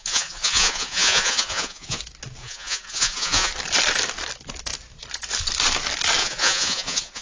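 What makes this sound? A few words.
foil wrapper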